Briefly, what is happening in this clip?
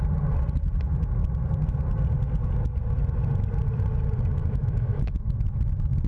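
Wind rushing over the microphone of a bike-mounted camera moving at racing speed, a loud steady rumble, with a fainter steady hum above it.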